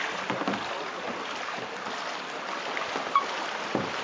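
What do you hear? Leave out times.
Canoe polo kayaks and paddles splashing and jostling in pool water over a steady hiss, with a few sharp knocks of paddles and boats.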